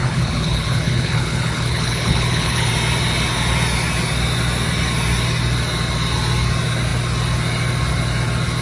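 Handheld electric heat gun running steadily, its fan motor humming under a constant rush of air, while heat-shrinking window tint film onto a car's rear glass.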